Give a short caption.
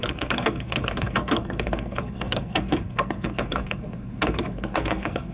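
Fast, steady typing at about 65 words a minute on a 1988 Cherry G80-1000HAD mechanical keyboard with linear Cherry MX Black switches and thick ABS doubleshot keycaps: a dense run of keystrokes and key bottoming-out clacks.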